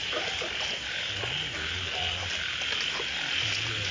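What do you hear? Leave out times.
Frogs croaking at night in a paddy-field ditch, repeated low calls over a steady high chorus of insects, with a few faint clicks.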